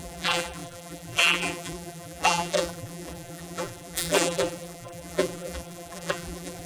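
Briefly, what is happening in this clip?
Screwdriver working the screws out of a video card's mounting bracket in a PC case.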